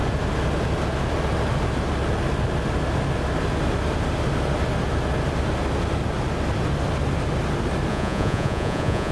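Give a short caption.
Steady low rumble of a vehicle in motion, with a thin steady whine above it.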